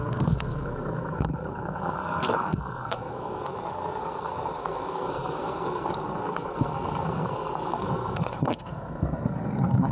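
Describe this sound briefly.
Boat engine running steadily, heard through the water, with scattered sharp clicks over the drone.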